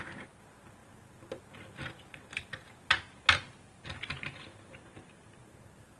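A small die-cast toy car handled on a wooden tabletop. A short scraping rustle comes near the start, then a run of irregular light clicks and taps as it is picked up and turned in the fingers, the loudest two close together around the middle.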